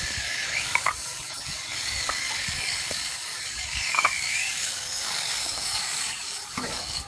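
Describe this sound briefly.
Concrete paving blocks knocking against one another as they are laid and set by hand on a sand bed.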